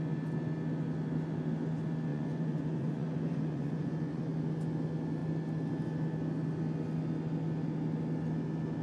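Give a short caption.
Jet airliner cabin noise in flight, heard from a seat over the wing: the steady roar of the turbofan engines and rushing air.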